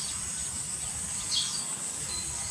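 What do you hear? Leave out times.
Outdoor ambience.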